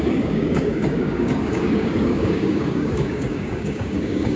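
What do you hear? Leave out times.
Steam-hauled passenger train coming out of a tunnel and passing close by.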